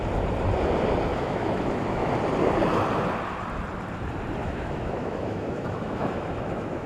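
Small waves breaking and washing up a shingle beach, with one swell building and peaking about two and a half seconds in.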